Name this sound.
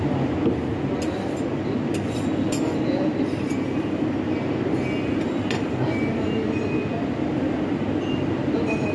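spatula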